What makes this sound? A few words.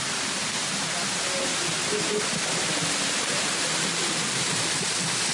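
waterfall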